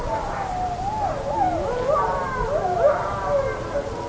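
Several wolves howling together, their overlapping howls wavering and gliding up and down in pitch, with the most voices at once around the middle of the clip.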